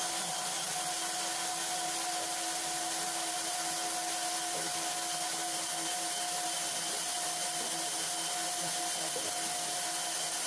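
Cordless drill running steadily at one constant speed, turning the drive shaft of a 1968 Toro Snow Hound snowblower to work its rusted, seized drive chains free after a long soak in penetrating fluid.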